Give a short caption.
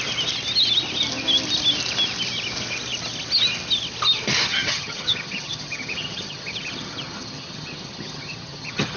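A flock of ducklings peeping.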